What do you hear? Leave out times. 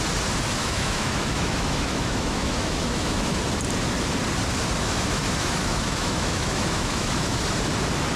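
Steady, loud rush of a mountain waterfall tumbling down a rocky gorge.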